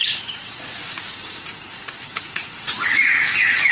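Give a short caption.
Forest ambience: birds chirping in quick runs of repeated notes and warbling, over a steady high-pitched insect drone. The sound changes abruptly several times.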